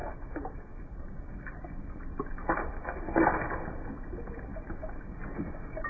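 Rubber boots stepping through shallow rainwater puddles on wet gravel and dirt: faint, irregular splashes and sloshes, muffled.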